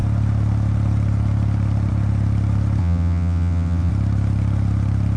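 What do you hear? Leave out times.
Kawasaki W800 Street's air-cooled 773 cc parallel-twin engine through its stock exhaust, running steadily under way on the road.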